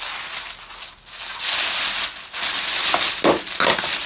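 Tissue paper rustling and crinkling as it is handled and lifted out of a cardboard box, with two sharp knocks close together near the end.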